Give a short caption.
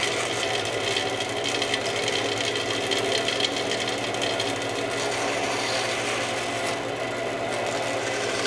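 Band saw running and cutting through a thin wooden board, a steady sawing noise over the motor's hum.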